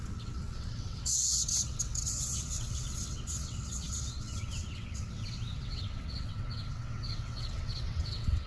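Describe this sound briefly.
Steady drone of a chorus of periodical cicadas (Brood X).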